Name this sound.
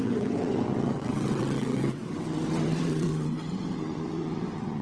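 race car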